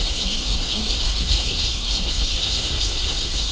Cicada, traffic sound, birds sound, High - speed railway tunnel, High-speed railway train passing through